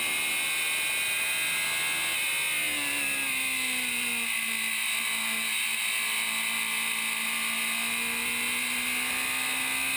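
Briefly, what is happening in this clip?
Racing engine of a historic Grand Prix single-seater heard from on board at speed.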